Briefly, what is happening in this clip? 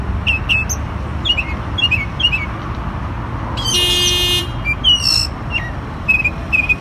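Northern mockingbird singing: a long run of varied short phrases, each repeated several times in quick succession.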